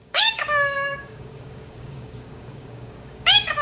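Indian ringneck parakeet calling in two short groups of high, whining, gliding calls, the first about a second in and the second near the end.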